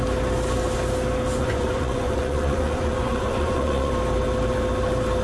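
Steady mechanical hum with a constant mid-pitched tone over a low rumble, like a running fan or appliance.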